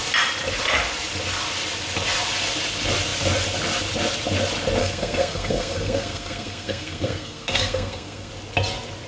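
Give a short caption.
Spice paste sizzling as it fries in oil in a pan, with a utensil stirring it and scraping the pan in several sharp strokes; ground coriander and cumin powder have just been added to the paste.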